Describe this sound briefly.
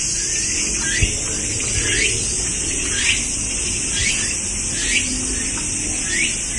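Cicadas' steady high-pitched summer drone.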